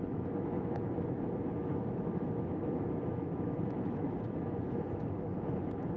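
Steady in-flight cabin noise of an Airbus A320, heard inside the cabin: the engines and rushing air make an even, unbroken rumble with a faint steady tone running through it.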